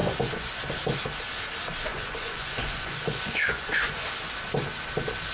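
Handheld whiteboard eraser rubbing across a whiteboard in many quick back-and-forth strokes, wiping off marker writing.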